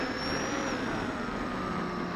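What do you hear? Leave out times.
Electric motor and pusher propeller of a Bixler foam RC plane in flight, heard from a camera on board. It gives a steady whining drone whose pitch rises and falls several times as the throttle changes, over a constant rush of airflow.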